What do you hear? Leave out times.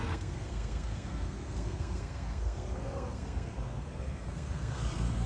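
Street ambience: a steady rumble of passing road traffic with indistinct voices in the background.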